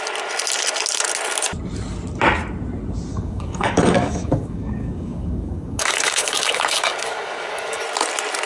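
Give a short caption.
Kraft paper packing crinkling and a paperboard box being opened, in two spells of dense crackling.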